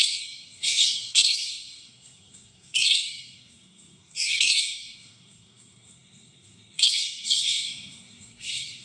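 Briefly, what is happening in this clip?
Lovebird giving short bursts of shrill, chattering calls, about ten in all, some in quick runs of two or three, with short pauses between.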